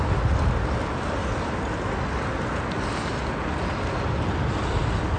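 Steady rushing noise of wind on the microphone and road noise while moving along a street, with low buffeting rumbles near the start and end.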